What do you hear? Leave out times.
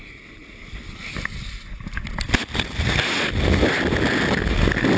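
Sledge scraping and hissing over a snowy road while towed, with a few sharp knocks.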